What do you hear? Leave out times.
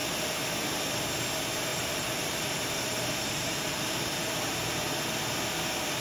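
Shop vacuum running for dust collection on a small drum sander: a steady rushing noise with a steady hum underneath.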